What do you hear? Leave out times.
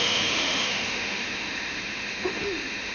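Countertop kitchen blender running steadily as it purées salsa.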